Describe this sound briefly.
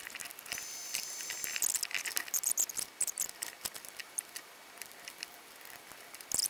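Small clicks, taps and rustles of screws, plastic gimbal parts and wiring being handled while the gimbals of a FrSky Taranis Q X7 transmitter are swapped.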